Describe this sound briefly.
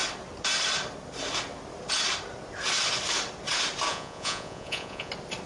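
Small bánh bèo bowls clinking and knocking as they are set one by one into the upper tier of a stainless-steel steamer pot, an irregular run of quick clinks.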